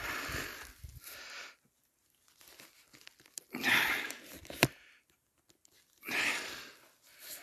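Slow footsteps crunching through crusted snow, three heavy steps a couple of seconds apart, with a sharp click just before the third.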